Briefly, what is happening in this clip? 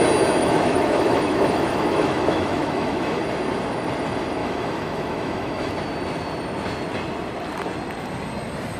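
Loaded ore hopper cars of a freight train rolling past, with steady wheel rumble and rapid clicking over rail joints.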